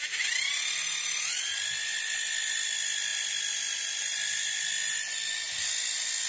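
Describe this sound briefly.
Katana 950 W rotary hammer in drill-only mode, without hammer action, drilling a masonry bit into a lump of old hardened cement.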